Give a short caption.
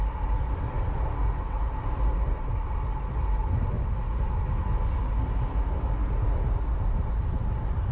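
City street traffic noise heard from a moving bicycle: a steady low rumble with a constant hum running through it, and no single event standing out.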